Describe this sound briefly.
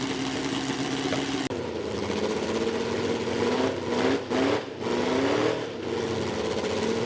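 An H-configuration racing engine running at a steady, high engine speed.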